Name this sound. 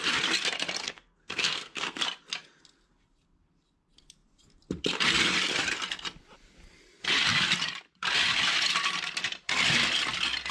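toy bricks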